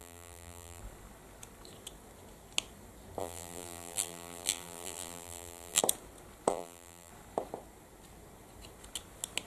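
Plastic multi-pin wiring connector and wires being handled: irregular small sharp clicks with short rustles, the loudest clicks about six seconds in.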